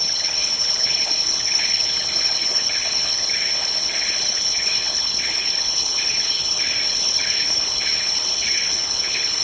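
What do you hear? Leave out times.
Tropical forest insect chorus.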